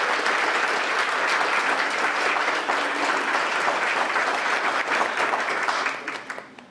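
Audience applauding, a steady patter of many hands clapping that dies away about five and a half seconds in.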